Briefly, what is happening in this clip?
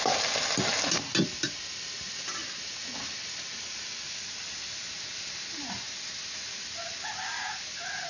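Chopped cabbage sizzling as it stir-fries in a metal wok, with the metal spoon scraping and clicking against the pan.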